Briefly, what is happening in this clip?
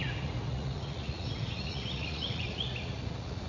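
A songbird singing faintly: runs of four or five quick repeated notes, each note dropping in pitch, sung several times with short pauses between.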